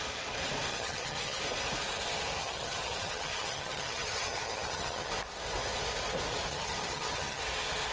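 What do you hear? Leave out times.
Steady hiss of steam escaping from a steam locomotive, 34028, a rebuilt Southern Railway Bulleid West Country class Pacific, as it moves slowly along the line.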